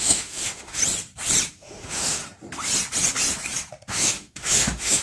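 A hand-held applicator rubbing black ink onto a screen-printing stencil, in repeated short scratchy strokes about two a second.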